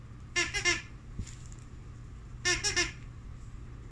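Squeaker in a plush dog toy squeezed twice, about two seconds apart, each squeeze giving a short burst of two or three high squeaks.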